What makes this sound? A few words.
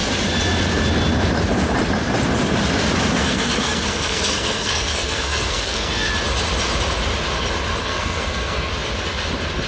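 freight train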